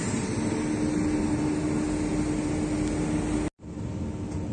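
Steady hum of an idling truck engine with a constant droning tone. It cuts off abruptly about three and a half seconds in and gives way to a quieter steady hum.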